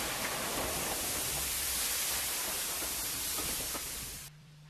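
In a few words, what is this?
steam locomotive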